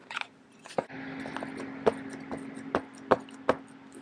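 A wooden-handled rubber stamp tapped repeatedly onto an ink pad to load it with ink: a series of light, irregular taps and clicks. A faint steady hum runs underneath from about a second in.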